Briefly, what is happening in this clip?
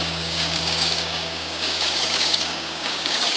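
Hydraulic ram pump running.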